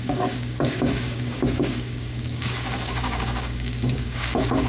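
Plastic spatula tapping and scraping on a nonstick frying pan as it chops an omelet into pieces, over a faint steady sizzle of egg frying in oil. A few sharp taps come about a second in, then a quick run of taps near the end.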